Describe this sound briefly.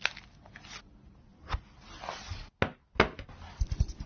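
Plastic piping bag and gloves crinkling, with a few crisp clicks, as cheesecake batter is squeezed into a glass cup.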